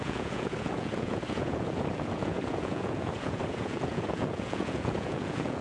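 Wind buffeting the microphone over the steady rush of water and spray along a Weta trimaran's hull sailing at speed.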